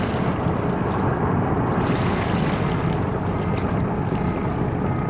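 River water washing and lapping over shoreline rocks, a steady rushing noise with wind.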